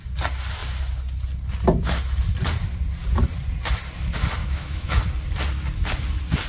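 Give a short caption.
Grass and weeds being cut with a machete and pulled up by hand: repeated rustling with many short, sharp cuts and snaps.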